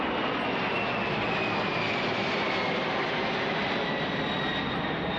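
Four turbofan engines of the Boeing 747 Shuttle Carrier Aircraft in a low climbing pass after takeoff: a loud, steady jet roar with a thin high whine that slowly falls in pitch as the aircraft goes by.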